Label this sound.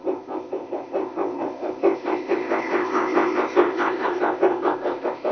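model locomotive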